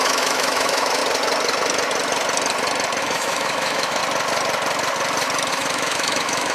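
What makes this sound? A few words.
tractor engine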